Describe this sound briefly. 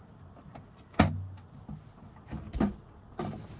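Irregular knocks, clicks and light clatter of objects being handled and set down.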